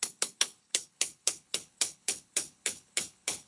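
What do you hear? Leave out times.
Rapid hammering.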